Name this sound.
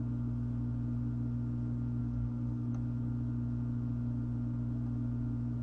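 electrical hum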